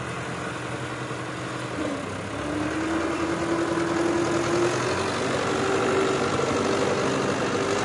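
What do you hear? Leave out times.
Fiat 640 tractor's diesel engine working under load as it drags a rear blade through manure and earth.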